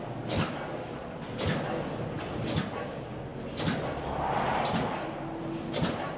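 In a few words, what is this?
punch press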